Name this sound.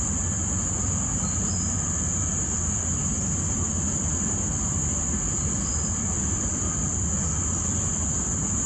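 insects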